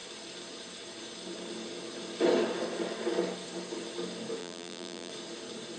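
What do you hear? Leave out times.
Artificial rain from a paludarium's rain system pattering steadily into the tank, a continuous splashing hiss.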